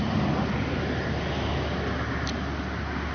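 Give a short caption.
LYD, a replica narrow-gauge Lynton & Barnstaple steam tank engine, working a train away into the distance.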